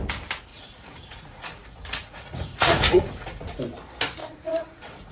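Several sharp knocks and clatter, the loudest about two and a half seconds in and another about four seconds in.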